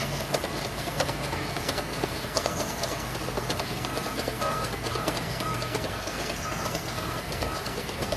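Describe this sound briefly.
Small birds chirping in quick repeated trills over a steady low hum of sawmill machinery.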